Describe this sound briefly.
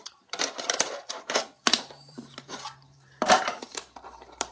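Fingerboard with bearing wheels clacking and tapping against ramps and a hard surface as it is handled: a run of irregular sharp clicks and knocks.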